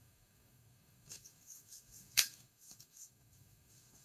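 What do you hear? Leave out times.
Trading cards being handled on a table: faint rustling with scattered sharp clicks.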